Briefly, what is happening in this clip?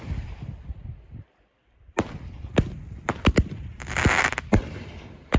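Consumer firework mortar barrage going off: a rapid series of sharp bangs from the shots launching and bursting, with a few stretches of crackle. After a few scattered bangs and a short lull.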